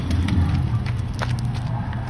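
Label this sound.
car engine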